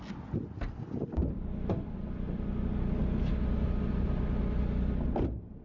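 Several sharp metallic clicks of a key working a doorknob lock. About a second in, a steady car engine rumble takes over and cuts off suddenly near the end.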